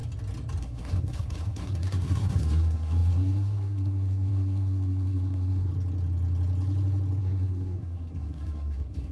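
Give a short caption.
Ford 302 V8 with a B303 cam, GT40P heads and 1.7 roller rockers running through open exhaust, idling after a cold start; the engine is untuned and its ignition timing not yet set.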